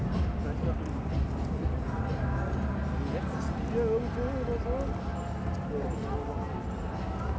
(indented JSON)
{
  "title": "berlin, oranienstraße: 1st may soundwalk (2) - the city, the country & me: 1st may soundwalk (2)",
  "date": "2011-05-01 23:28:00",
  "description": "1st may soundwalk with udo noll\nthe city, the country & me: may 1, 2011",
  "latitude": "52.50",
  "longitude": "13.43",
  "altitude": "39",
  "timezone": "Europe/Berlin"
}